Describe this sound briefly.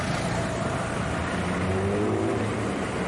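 Road traffic: steady noise of passing motor vehicles.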